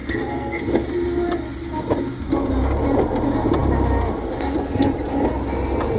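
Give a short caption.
Car cabin noise in the rain.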